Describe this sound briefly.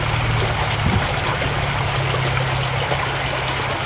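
Shallow creek trickling and running over rocks, steady throughout, with the low engine of an off-road 4x4 crawling slowly in the background, rising briefly now and then as it takes the throttle over obstacles.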